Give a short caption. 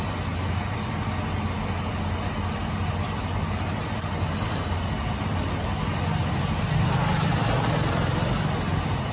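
Road traffic: a steady low engine hum.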